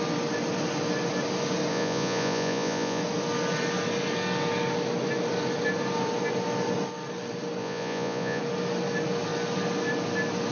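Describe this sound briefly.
MultiCam 3025R CNC router's 7.5 HP, 32,000 rpm spindle running while its bit carves high-density urethane sign foam at a 200 in/min feed.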